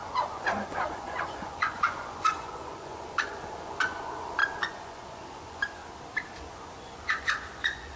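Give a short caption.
Wild turkeys calling.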